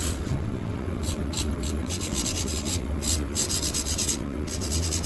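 Felt-tip colour marker nib rubbing across sketchbook paper in quick short back-and-forth strokes as it fills in colour, over a steady low hum.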